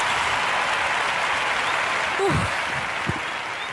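Applause, steady at first and then dying away over the last second and a half, with a brief vocal exclamation about two and a half seconds in.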